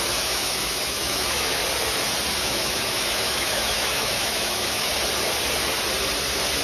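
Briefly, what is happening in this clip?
Water jetting from a hose spray wand onto an area rug and the floor, flooding the rug during its wash.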